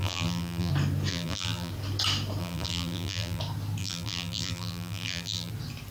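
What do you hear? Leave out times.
Close-miked chewing of rice and vegetables.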